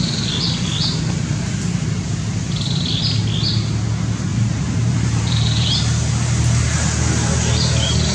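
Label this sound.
bird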